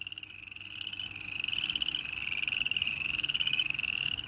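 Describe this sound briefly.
A chorus of frogs giving their spring mating calls.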